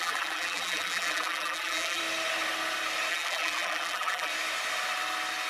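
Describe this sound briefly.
Power drill spinning a horsehair rotary brush along a cross-country ski's base, running steadily at one pitch, sweeping the leftover wax out of the base structure.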